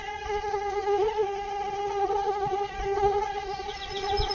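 Swarm of small flying insects humming: a steady, slightly wavering high whine. Near the end comes a quick run of about five faint high chirps.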